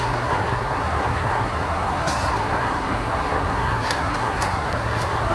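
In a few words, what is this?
ambience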